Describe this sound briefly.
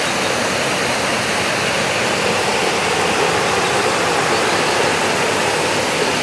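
Shallow mountain stream rushing steadily over rocks and through small cascades between boulders.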